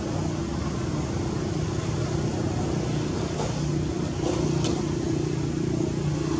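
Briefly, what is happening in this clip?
Steady low engine hum under a background hiss.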